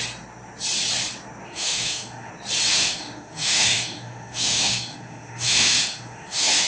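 Short breathy puffs blown through a drinking straw onto wet paint on paper, about one a second, nine in all, each about half a second long: straw blow painting, spreading the paint drops into streaks.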